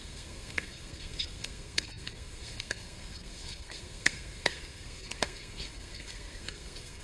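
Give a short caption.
Pickleball rally.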